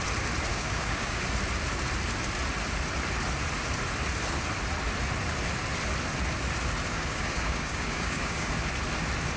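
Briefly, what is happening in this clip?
Steady, unchanging rushing hiss with a low rumble beneath it.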